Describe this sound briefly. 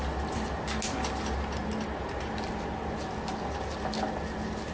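Light clicks and taps of small metal model-engine parts being handled with gloved hands.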